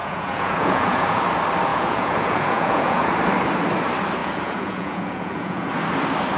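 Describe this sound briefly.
Steady road and tyre noise of a moving car heard from inside the cabin.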